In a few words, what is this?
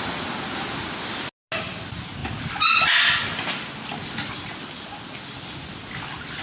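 dog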